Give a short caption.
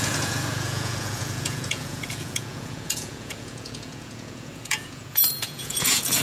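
Electric grinding machine's motor switching on suddenly and running steadily.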